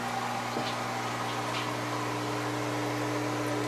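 Steady electric hum with a low buzz and a light hiss from a running aquarium-style air pump that aerates deep-water-culture hydroponic reservoirs.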